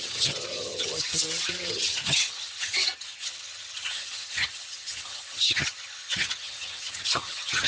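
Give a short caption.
MiniBox Plus FM ghost box sweeping through radio stations: steady crackling static hiss full of rapid clicks, with brief chopped-up fragments of broadcast voices cutting in and out.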